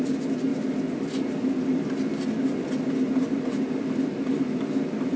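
Steady low hum, with faint, irregular scratchy ticks of a long flat paintbrush working oil paint onto a linen panel.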